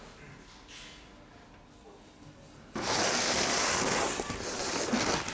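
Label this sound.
packaging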